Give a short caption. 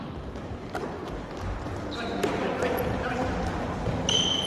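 Basketball being dribbled and bounced on a wooden gym floor, the bounces echoing in a large hall, with short squeaks of sneakers on the floor at times.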